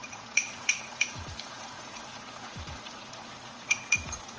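Beaten eggs frying in hot oil in a nonstick pan, a steady sizzle with sharp crackling pops, a cluster of them about a second in and another near the end.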